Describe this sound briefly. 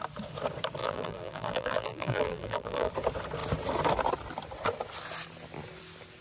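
Irregular crackling and clicking of a thin plastic bottle being handled, with hands scraping and rustling in dry soil and leaves.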